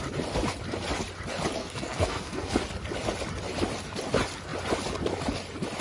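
Rough water splashing and churning around a swimming chocolate Labrador, with wind rumbling on the microphone.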